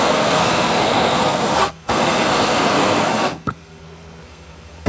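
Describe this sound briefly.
Handheld Bernzomatic trigger-start gas torch clicking alight and burning with a loud, steady hiss, heating a cable lug to melt solder onto the winch wire.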